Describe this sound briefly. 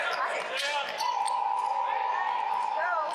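Basketball dribbled and bouncing on a wooden court, with many sharp bounces, short squeaks from sneakers, and shouting voices ringing in a large indoor hall.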